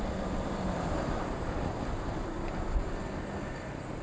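Motorcycle running at road speed, its engine under a steady rush of wind on the microphone.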